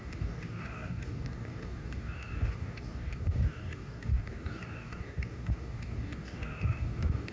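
Outdoor ambience: small birds calling in short, repeated high notes, over irregular low thumps and rumble on the microphone.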